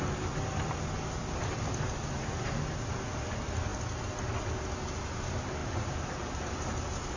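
Steady low engine hum under an even rushing noise, like passing road traffic.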